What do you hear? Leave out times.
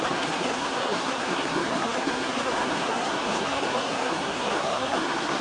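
Steady rush of a small rocky mountain stream running over stones in a shallow riffle.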